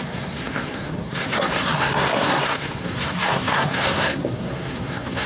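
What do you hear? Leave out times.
Hands squeezing and crumbling a gritty clump in a tub of water: irregular wet squelches, splashes and trickling water as the lump breaks up and dissolves into muddy slurry.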